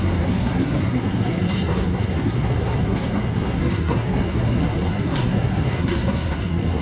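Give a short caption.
Passenger train coaches rolling past close by at speed: a steady loud rumble with the wheels clicking irregularly over the rail joints.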